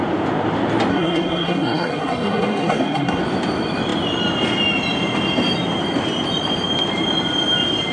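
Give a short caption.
New York City Subway 1 trains of R62/R62A cars running on steel rails with a steady rumble.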